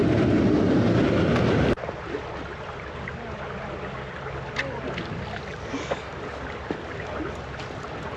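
Loud steady rushing noise that cuts off abruptly about two seconds in. It gives way to quiet outdoor ambience with a few faint clicks and one sharper click near the end.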